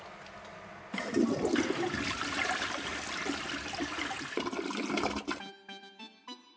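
Toilet flushing: rushing water starts about a second in and cuts off suddenly about four seconds later. A few short pitched notes follow near the end.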